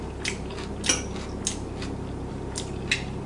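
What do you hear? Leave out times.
A metal spoon clinking several times against a small glass bowl of chili sauce as sauce is scooped and spooned onto sushi rolls, over a low steady hum.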